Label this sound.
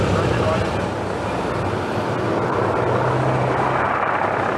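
motorcade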